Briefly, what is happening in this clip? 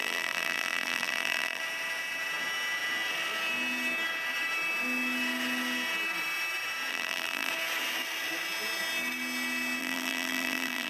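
Wood router spindle on a CNC router table running at speed and cutting a plexiglass part, a steady high whine over machine noise. A lower tone switches on and off several times as the machine moves.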